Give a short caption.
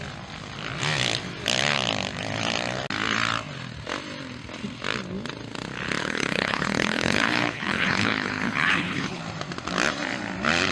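Motocross bike engines revving hard and easing off over and over as the riders work the throttle through the jumps, the pitch rising and falling, with several sharp clicks along the way.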